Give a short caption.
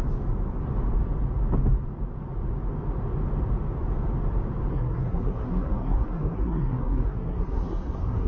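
Cabin noise of a Tesla electric car cruising at expressway speed: a steady low rumble of road and tyre noise with some wind, and no engine sound.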